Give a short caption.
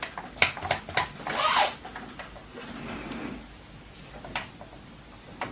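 Flux crackling and sizzling under a hot soldering iron as it is dragged over a BGA chip's solder pads to clear the old solder.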